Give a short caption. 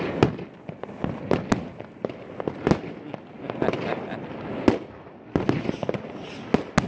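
Fireworks going off all around: a dense, irregular run of bangs and pops, some louder and some fainter.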